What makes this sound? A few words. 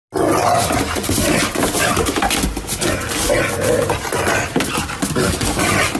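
dog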